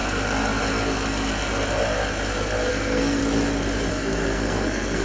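HO-scale brass model of an ALCO FA-2 A-B diesel set running along the track, both units powered: a steady hum and whine from the motors and gearing.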